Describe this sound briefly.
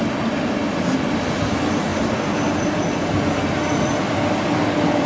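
Hungarian MÁV-START passenger coaches rolling along a station platform: a steady rumble of wheels on rail.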